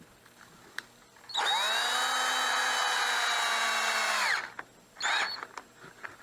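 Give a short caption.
Power drill driving a screw through a metal stand into a wooden shelf.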